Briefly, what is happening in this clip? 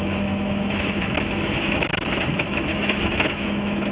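Scania N230UD Omnicity double-decker bus heard from inside the passenger saloon on the move: its diesel engine hums steadily, the note shifting in pitch a few times as the bus changes speed, over road noise and the rattle of interior panels and fittings.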